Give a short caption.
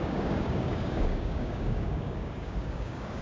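Ocean surf surging and washing through a narrow rock channel, rising and falling as the swells come through, with wind buffeting the microphone.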